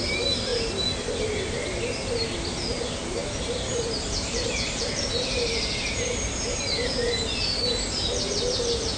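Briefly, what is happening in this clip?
Dawn chorus.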